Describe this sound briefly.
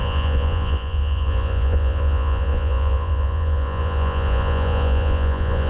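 Go-kart engine running steadily as the kart laps the track, heard close up from the kart's own onboard camera, with a heavy low rumble throughout.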